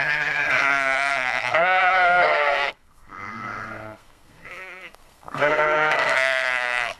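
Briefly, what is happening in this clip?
Flock of sheep bleating, many voices overlapping in a near-continuous chorus of wavering calls with short pauses between them.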